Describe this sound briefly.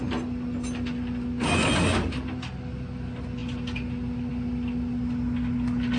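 Flatbed tow truck's engine running with a steady low hum while the wrecked car is secured on the bed.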